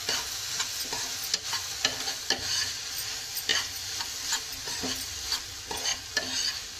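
A spatula stirring and scraping through moong dal, vegetables and powdered spices frying in a pressure-cooker pot, with a steady sizzle under it. The strokes knock against the pot about twice a second.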